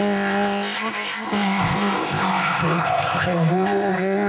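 Rally car engines revving hard out of a hairpin, one car after another. The first holds a high, steady note until it cuts off abruptly about one and a half seconds in. The next car's note dips about three seconds in, then rises steadily as it accelerates away.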